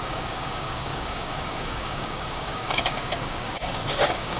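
A few small metallic clicks and clinks from a Feuerhand Baby storm lantern being handled, over a quiet background; the sharpest clink comes a little before the end, followed by a softer one.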